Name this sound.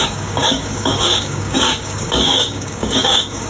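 wok spatula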